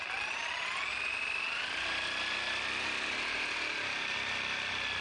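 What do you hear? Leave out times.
Cordless reciprocating saw cutting through a PVC pipe.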